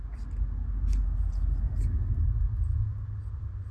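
Handling of a box of lip liner pencils on a desk: faint scattered clicks and rustles over a low rumble of the desk or microphone being knocked.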